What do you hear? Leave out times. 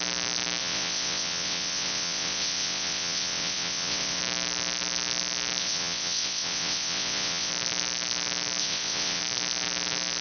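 Steady electrical buzz: an unchanging hum with many even overtones under a strong high hiss, with no change in level and no speech.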